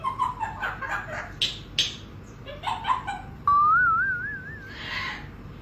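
African grey parrot vocalising: a run of short chattering syllables and clicks, then a long wavering whistle that climbs a little, followed by a brief breathy hiss.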